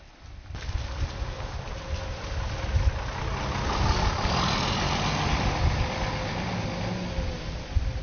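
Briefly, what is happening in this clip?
Cars driving slowly along a rutted, waterlogged dirt road, engine rumble and tyres in mud and puddles.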